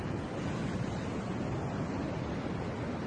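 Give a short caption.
Storm waves surging over a flooded seafront: a steady rush of surf and churning seawater.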